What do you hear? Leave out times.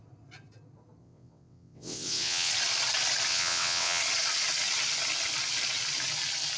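Tempeh frying in hot oil in a wok.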